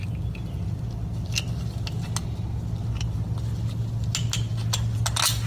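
Small metal clicks and clinks as a CV joint bolt with its serrated washer is handled and the new CV joint is worked against the wheel-side drive flange. The clicks are scattered, with a cluster of sharper ones about four to five seconds in, over a steady low hum.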